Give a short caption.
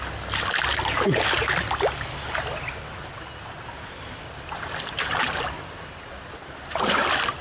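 Footsteps and brushing through riverside grass and shrubs, coming in several irregular rustling bursts.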